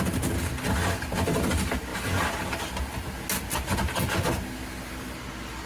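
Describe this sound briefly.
A small wooden block rubbed back and forth over a cedar guitar top in irregular scraping strokes.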